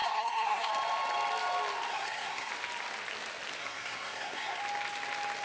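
Audience applauding, with a couple of long high held cheers over the clapping: one rising at the start, another near the end.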